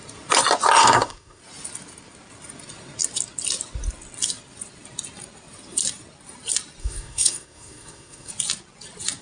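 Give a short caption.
Plastic toy fruit pieces, a plastic basket, and a toy cutting board and knife being handled and set down: scattered light plastic clicks and clatters.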